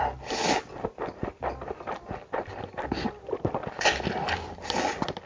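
Close-miked slurping and wet chewing of instant noodles, with a run of small mouth clicks and several sharp slurps, the strongest about half a second in and again around four and five seconds in.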